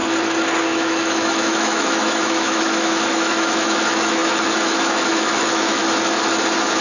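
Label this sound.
metal lathe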